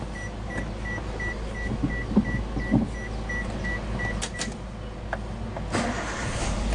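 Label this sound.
car engine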